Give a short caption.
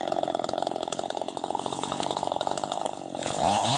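Bosco 5880 two-stroke chainsaw cutting through a teak log at high revs.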